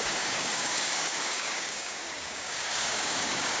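Sea surf washing on the shore, with some wind on the microphone: a steady rush that eases a little in the middle and builds again near the end.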